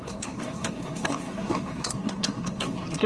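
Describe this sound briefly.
Close-miked eating sounds of several people biting and chewing burgers and tacos: a steady run of small wet clicks and crunches.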